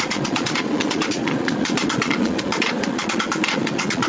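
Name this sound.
power hammer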